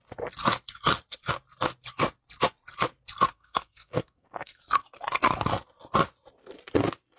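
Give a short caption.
Hard, clear ice cubes crunched and chewed between the teeth.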